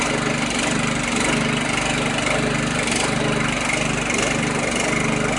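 6.5 horsepower single-cylinder small engine running steadily with a slow, regular pulse, pulled down by the load of the belt-driven 165 amp Delco alternator as the inverter powers a 750 watt block heater.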